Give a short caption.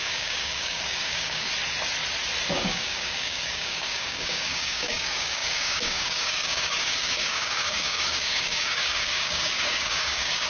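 Chicken drumlets frying and sizzling in curry in a steel pot, with a spoon knocking and scraping against the pot as the pieces are stirred.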